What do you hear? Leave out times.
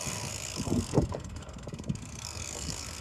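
Wind on the microphone over boat and water noise on a sport-fishing boat.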